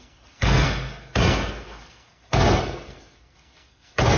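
Sledgehammers striking solid front doors: four heavy bangs, irregularly spaced, each dying away over about half a second. The doors are being beaten to test how secure they are.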